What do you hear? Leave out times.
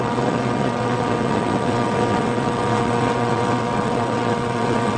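Motor and propeller of an FPV flying-wing model aircraft, heard from the camera on board: a steady whine over a rush of wind.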